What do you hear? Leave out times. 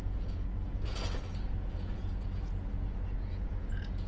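Compact farm tractor's engine running steadily while towing a loaded livestock trailer.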